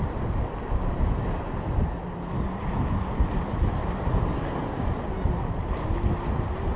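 Wind buffeting the microphone over the steady wash of waves breaking against the rocks of a jetty.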